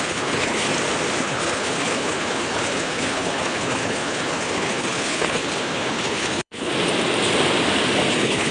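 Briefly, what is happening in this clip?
Fast-flowing mountain river rushing over stones.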